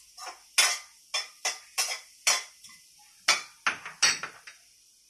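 Metal spatula scraping and clanking against a stainless steel pan in quick strokes, about two or three a second, with a pause of about a second near the end. Onion and garlic are being stirred dry in the preheated pan with no oil, so the metal-on-metal strokes carry the sound.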